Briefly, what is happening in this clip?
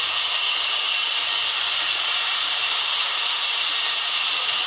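Sawmill band saw ripping lengthwise through a thick timber slab as it is fed past the blade: a loud, steady, high hiss of the blade cutting wood.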